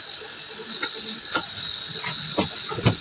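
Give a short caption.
Dry bread crumbs crackling and rustling as a grated potato ball is rolled and pressed in them on a glass plate.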